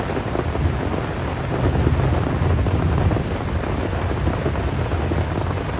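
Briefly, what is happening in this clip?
Steady tropical rain falling on forest leaves and a wet dirt track, with low rolling thunder swelling up a few times.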